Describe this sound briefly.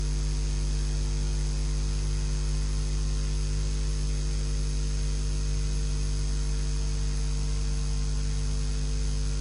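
Steady electrical mains hum with a buzz and hiss on a broadcast sound line that carries no programme audio, the dead air of a technical fault.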